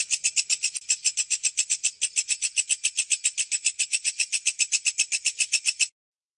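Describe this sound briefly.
Walang kecek, a bush cricket (katydid), singing.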